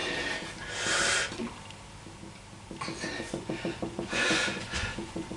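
A man's heavy, forceful breathing as he strains through the last reps of dumbbell curls: four hissing exhalations, with a rough strained grunt in the second half.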